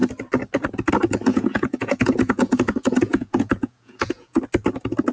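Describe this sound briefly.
Fast typing on a computer keyboard.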